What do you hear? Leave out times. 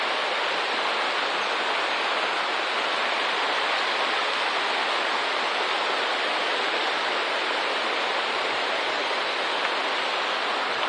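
The Khosta River, a mountain river, rushing over stones in a steady, even roar of water.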